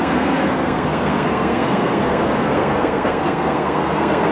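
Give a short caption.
A train running on the tracks through the yard: steady wheel-on-rail noise.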